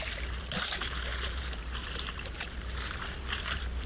willow tree, Treptower park, Berlin, Germany - waves, wind through mourning willow tree
branches touching river Spree surface
Sonopoetic paths Berlin